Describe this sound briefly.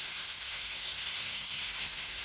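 Chopped green chillies and grated ginger sizzling in hot sesame oil in a nonstick frying pan.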